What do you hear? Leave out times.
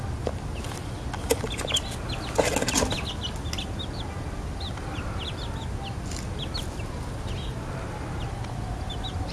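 Delaware, Silver Laced Wyandotte and Ameraucana chicks peeping in many short, high chirps, scattered throughout, over a low steady rumble.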